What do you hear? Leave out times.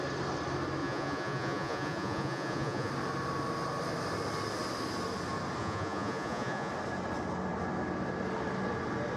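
A Class 66 diesel locomotive's two-stroke V12 engine runs as it passes at close range hauling a container freight train.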